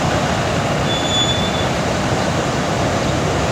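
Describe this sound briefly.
Breaking surf: a loud, steady rush of heavy waves crashing into whitewater.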